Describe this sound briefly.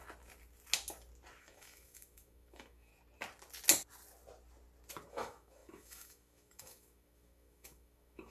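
Kitchen scissors snipping through crusty bread, a cheese garlic baguette among it: a string of irregular crunchy cuts and crumbly tearing.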